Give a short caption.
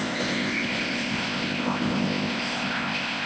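Airbus A320-214's twin CFM56-5B turbofan engines spooling up for takeoff.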